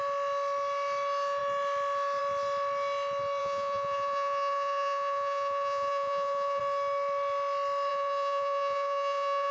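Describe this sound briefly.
Federal Signal Model 7 outdoor warning siren sounding its steady alert tone on a test, holding one unchanging pitch.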